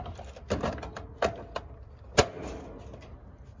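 Hyper soft-start module being handled and snapped onto its mounting bracket inside a heat pump's control panel: a few light plastic knocks, then one sharp, loud click about two and a half seconds in as it clicks into place.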